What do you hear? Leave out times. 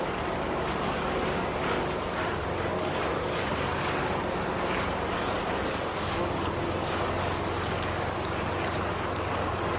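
Water taxi's engine running steadily under way, with water rushing along the hull.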